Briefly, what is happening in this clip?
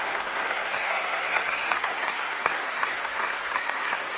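Large theatre audience applauding, a dense even clapping that slowly fades.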